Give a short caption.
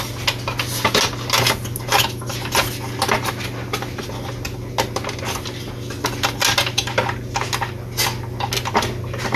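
Irregular plastic clicks and taps as a spring and a small plastic lever are worked loose inside the stripped plastic chassis of an Epson XP-340 inkjet printer, over a steady low hum.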